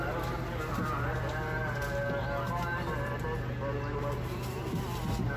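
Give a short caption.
Steady low hum of an idling refrigerated box truck.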